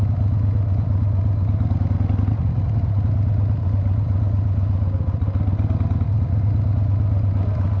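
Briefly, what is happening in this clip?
Motorcycle engine running steadily at low revs while the bike rolls slowly along, its exhaust pulsing evenly with no revving.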